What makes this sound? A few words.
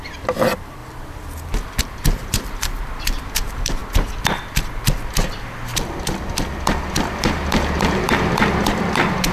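knife chopping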